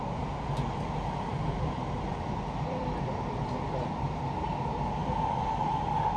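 Kawasaki-CRRC Sifang C151B metro train heard from inside the car while running between stations: a steady rumble of wheels on rail with a high hum that grows louder near the end.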